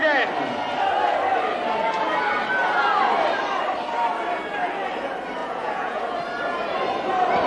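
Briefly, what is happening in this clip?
Wrestling crowd in a hall shouting and calling out, many voices overlapping, with scattered claps and knocks among them.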